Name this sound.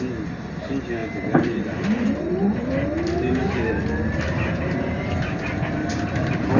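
city bus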